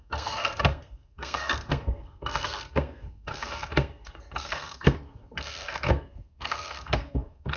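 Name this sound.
ratchet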